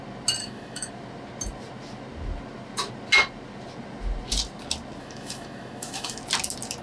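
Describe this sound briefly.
A whisk stirring cheesecake batter in a glass bowl.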